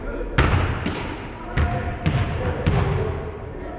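Basketballs bouncing on a hardwood gym floor: about six sharp, unevenly spaced bounces, each ringing briefly in the big hall.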